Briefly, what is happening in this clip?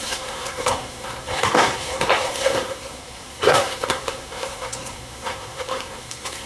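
Paper and card being handled.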